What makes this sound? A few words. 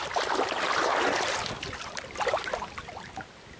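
water splash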